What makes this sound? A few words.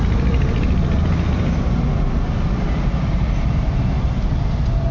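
ambient noise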